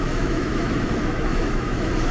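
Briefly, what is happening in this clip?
Daejeon Metro Line 1 subway train running: a steady rumble and rush of wheels and motors, with a faint steady whine, and no let-up.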